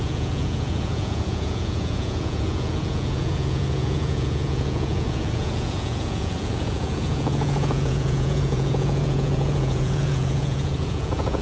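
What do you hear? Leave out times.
Cabin noise of a light helicopter in flight: the engine and rotor running in a steady, loud drone with a strong low hum.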